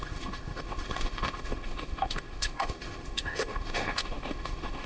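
Close-up eating sounds: a steady run of small wet clicks and ticks from chewing a mouthful of noodles, with one sharper click a little before the middle.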